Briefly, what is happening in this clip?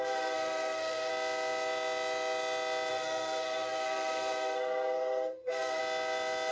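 Nathan AirChime K3LA three-chime locomotive air horn blowing its chord loudly.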